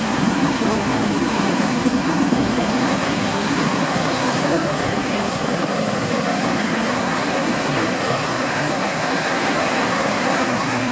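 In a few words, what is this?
tractor engine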